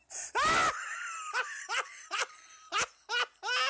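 A man laughing hard at himself: a loud outburst about half a second in, a long high-pitched squeal held for about a second, then a run of short, rhythmic bursts of laughter.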